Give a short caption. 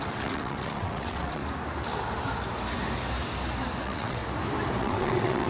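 Busy street ambience: road traffic and passers-by talking.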